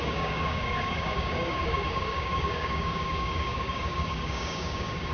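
Interior of a BART subway car at a station stop: a steady low rumble from the car with a constant high-pitched hum over it. A brief hiss comes near the end.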